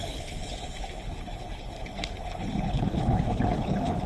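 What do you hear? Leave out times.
Underwater recording of scuba breathing.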